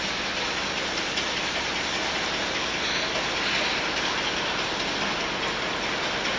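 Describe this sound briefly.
Steady street noise by a light-rail line, with a tram running along the track.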